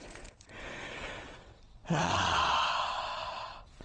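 A man breathing hard, then letting out one long, loud sigh about two seconds in. He is winded after floundering into a deep, water-filled hole.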